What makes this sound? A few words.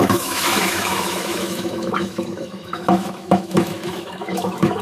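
kitchen tap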